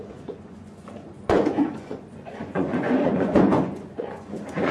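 Plywood scent-detection boxes being lifted and shifted by hand, with wooden knocks and bumps: a sharp knock about one and a half seconds in, then more bumping and shuffling.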